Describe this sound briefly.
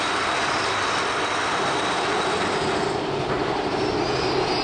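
Mine-train roller coaster cars rolling along the track, a loud steady rumble of wheels on rail.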